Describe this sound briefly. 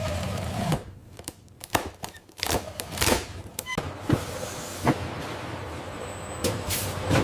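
Box-sealing machine taping a cardboard box: a run of irregular clicks and thunks over a low, steady machine hum.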